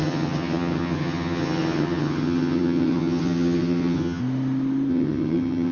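McLaren P1's twin-turbo V8 accelerating at low speed. The revs climb for about two seconds, drop sharply at a gear change about three and a half seconds in, then hold steady as the car pulls away.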